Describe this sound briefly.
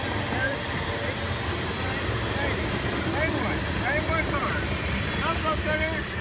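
Freight train rolling past, a steady loud rumble and clatter of tank cars' wheels on the rails.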